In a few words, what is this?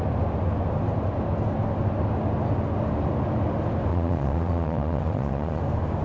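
bus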